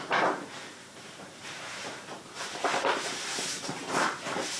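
Large folded paper map sheets rustling and crackling as they are handled and moved, in a series of short bursts.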